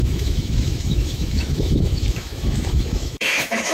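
Outdoor wind buffeting the microphone: an irregular low rumble with uneven gusty bumps. It cuts off suddenly near the end, leaving quiet room tone.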